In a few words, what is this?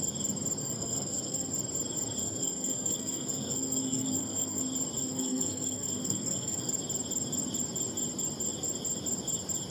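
insects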